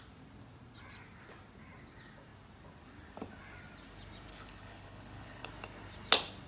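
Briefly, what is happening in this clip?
Sharp knocks of a heavy knife blade striking the hard shells of dry, husked coconuts to crack them open. The knocks come singly and in quick twos and threes at irregular intervals.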